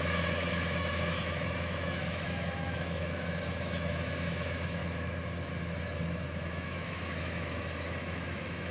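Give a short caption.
Kubota DC-105X rice combine harvester running steadily, its diesel engine and threshing machinery working as it cuts rice. The sound fades gradually as the machine moves away.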